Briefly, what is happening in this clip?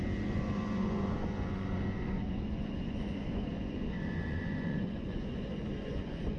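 Several Simson two-stroke mopeds running together.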